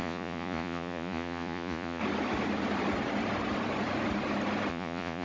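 Itaipu hydroelectric turbine-generator unit running, its massive vertical shaft spinning: a loud, steady machine rush with a steady low hum underneath.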